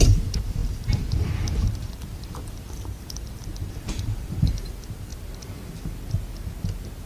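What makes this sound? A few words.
handling noise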